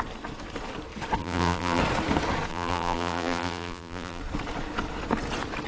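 Mountain bike, a Forme e-MTB, ridden down a rough trail: tyres rolling and crunching on dirt, with a continuous run of knocks and rattles from the bike over bumps.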